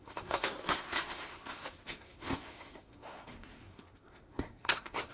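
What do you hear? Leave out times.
Trading-card packaging crinkling and tearing.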